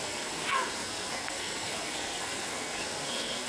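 Steady outdoor background noise at a lake shore, with a few faint short chirping calls, one about half a second in and another near the end.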